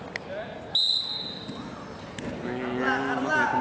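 Referee's whistle, one short blast about a second in, signalling the start of the second period of a wrestling bout from the referee's position. Shouting voices follow near the end.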